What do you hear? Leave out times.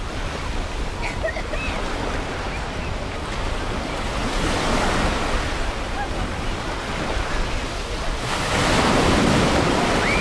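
Sea surf washing onto a beach in slow swells.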